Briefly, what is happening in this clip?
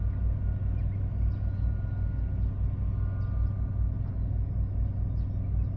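Boat engine running steadily, a deep, even hum.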